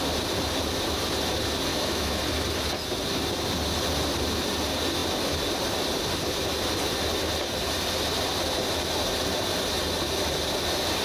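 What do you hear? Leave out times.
Passenger train running steadily along the line, heard from on board: a continuous rumble of wheels on rails with a thin, steady high squeal above it.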